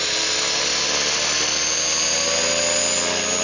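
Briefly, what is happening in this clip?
Align T-Rex 500 electric RC helicopter spooling up.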